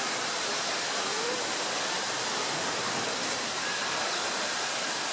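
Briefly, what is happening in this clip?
Steady loud hiss of a high-pressure cleaner's water jet, mixed with African elephants splashing in the pool.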